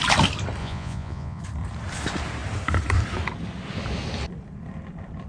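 Light clicks and creaks of fishing gear being handled by hand, over a low, steady rumble.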